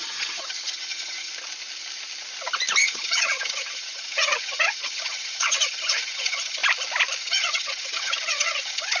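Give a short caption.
Cut potatoes deep-frying in hot oil in an electric fryer basket.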